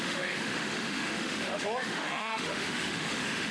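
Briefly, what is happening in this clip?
Florida East Coast Railway freight cars rolling past close by: a loud, steady rumble and clatter of wheels on the rails.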